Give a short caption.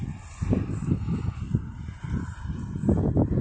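Outdoor wind rumbling on a phone microphone, with irregular rustling and dull knocks of handling as the phone is carried and lowered toward the grass.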